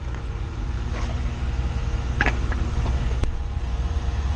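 Forklift engine running steadily, with a fast, even low throb and a few light knocks over it.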